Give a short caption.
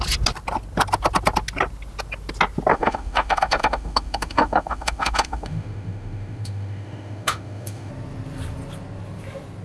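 Brush and small spatula scraping and dabbing a thick paste onto small metal parts.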